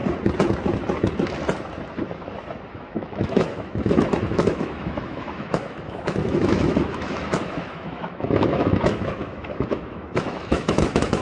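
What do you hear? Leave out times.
Fireworks going off all around: a dense, unbroken crackle of pops and bangs.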